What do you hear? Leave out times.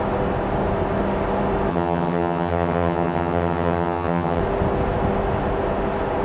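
Ship's machinery running with a steady, even drone and a constant low hum.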